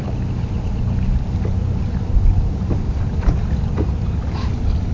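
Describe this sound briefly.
Steady low rumble of wind and water around a fishing boat, with a few light clicks and knocks from handling a baitcasting rod and reel during the retrieve.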